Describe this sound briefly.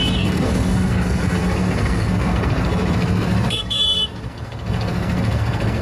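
Diesel engines of farm tractors running as they drive slowly past in a procession, with a few short horn toots.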